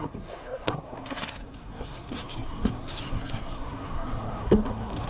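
Metal hand tools clinking and knocking against metal: scattered light clicks and taps of wrenches at work.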